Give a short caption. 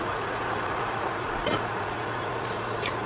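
Soybean sprouts and kimchi being dropped into a steel pot of hot water: soft wet rustling.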